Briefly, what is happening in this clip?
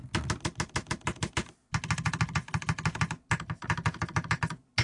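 Typing sound test on a Wuque Studio Freya aluminium mechanical keyboard with Gateron Unicorn linear switches and PCB foam.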